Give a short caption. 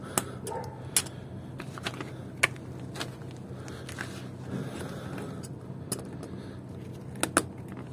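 Pliers clicking and clinking against a metal hose clamp on a coolant hose as the clamp is worked loose. The sharp metal clicks come irregularly, about a dozen of them.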